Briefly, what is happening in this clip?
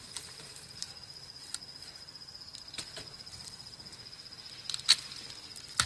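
A metal hoe blade chopping into dry, clumpy soil in irregular strokes.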